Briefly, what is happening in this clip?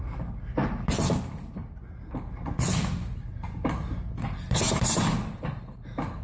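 Gloved punches landing on a round heavy bag in quick irregular combinations, with several harder shots standing out.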